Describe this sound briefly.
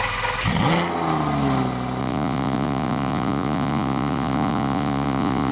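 Lamborghini Gallardo Superleggera's 5.0-litre V10, with straight test pipes in place of its catalytic converters, starting.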